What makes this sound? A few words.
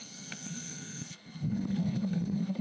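scuba regulator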